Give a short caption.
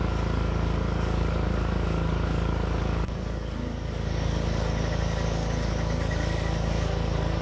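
Small portable petrol generator engine running steadily at constant speed, powering the welding and grinding work.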